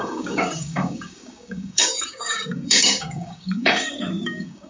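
Metal spatula stirring a watery chickpea-and-potato curry in a metal kadai, with soft sloshing and three sharp clinks of the spatula against the pan about a second apart from about two seconds in.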